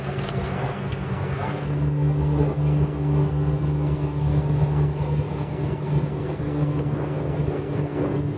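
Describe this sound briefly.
Motorboat engine running steadily at speed, with wind buffeting the microphone and water rushing past the hull.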